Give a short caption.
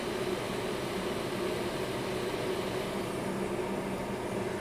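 Hot air rework station blowing steadily over a circuit board, a constant airy rush with a faint hum, reflowing the solder on a Litz wire jumper repair.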